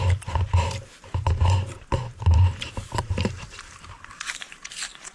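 Rustling and bumping of a wild sorrel plant being pulled and handled, then crisp crunching as its fresh leaf is bitten and chewed close to the microphone, a run of small sharp clicks in the last few seconds.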